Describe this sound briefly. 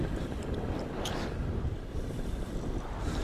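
Heavy wind buffeting the microphone during paramotor flight in turbulent, stormy air, over the running paramotor engine.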